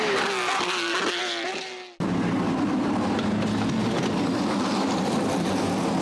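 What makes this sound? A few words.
race car engine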